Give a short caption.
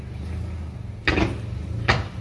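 Fireworks display going off in the distance: a rapid run of bangs and crackles over a steady low rumble.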